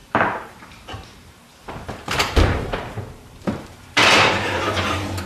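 Kitchen oven door and metal oven rack clattering as a glass baking dish is slid into the oven, the loudest clatter about four seconds in and ringing on for about a second. A few lighter knocks come before it.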